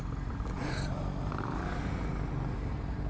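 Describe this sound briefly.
Motorcycle engines idling at a standstill: a steady, low rumble.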